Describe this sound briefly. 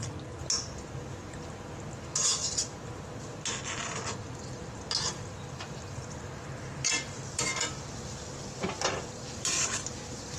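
Metal spoon scraping and clicking against an iron kadhai at irregular moments while it turns dough balls frying in ghee, over a faint steady sizzle.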